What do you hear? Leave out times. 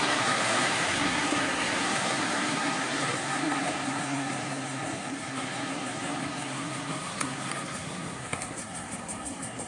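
Kenworth T909 heavy-haulage prime mover and its multi-axle low-loader trailer passing close by: a steady diesel engine note over tyre and rolling noise.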